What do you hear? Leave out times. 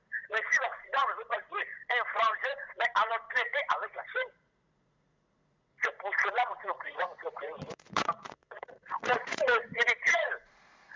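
Speech over a telephone line: a caller's voice, thin and narrow in tone, talking in runs of phrases with short pauses between them.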